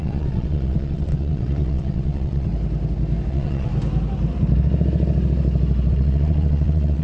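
Motorcycle engine running at low revs with a steady, deep, pulsing rumble; the low rumble gets heavier about four and a half seconds in.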